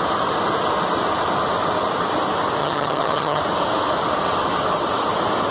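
Large propane torch burning steadily at full flame, a continuous loud rushing hiss, its flame played against a cement board panel.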